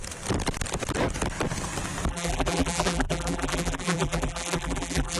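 Cars and a pickup truck driving through floodwater on a street, tyres splashing and throwing up spray, over falling rain. A loud, rough wash of noise with many crackles throughout.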